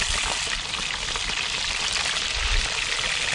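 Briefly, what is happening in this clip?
Pieces of cod frying in oil in a pan over a wood fire: a steady sizzling hiss with many small crackles.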